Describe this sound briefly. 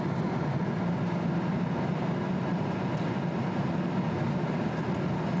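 Steady, low cabin drone of a Boeing 777-300 at cruise: engine and airflow noise heard inside the passenger cabin.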